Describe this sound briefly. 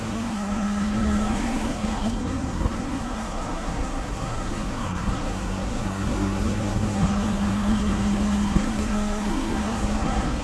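Cabin sound of a BMW E46 330i-based race car at racing speed. Its 3.0-litre inline-six runs hard under throttle.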